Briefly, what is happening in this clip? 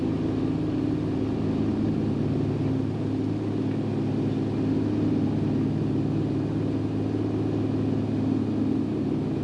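Lockheed L-1049H Super Constellation's Wright R-3350 radial engines and propellers in cruise, heard from inside the cabin as a loud, steady, deep drone.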